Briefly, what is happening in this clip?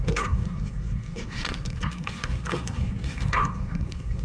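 Burning wood and hot coals in a steel fire pit being pushed around and spread with wooden sticks: irregular clacks, scrapes and crackles throughout.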